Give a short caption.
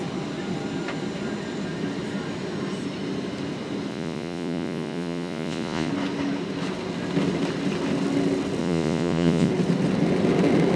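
Boeing 737-800 landing, heard from inside the cabin: a steady engine and airflow hum.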